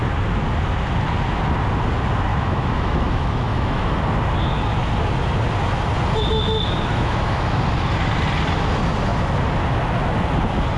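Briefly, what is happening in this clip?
Steady road and traffic noise from a moving motorcycle in city traffic, with a deep, continuous rumble.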